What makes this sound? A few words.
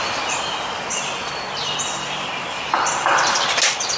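air rifle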